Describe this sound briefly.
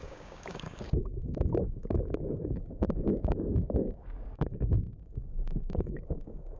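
Wind and shallow surf on an action camera's microphone.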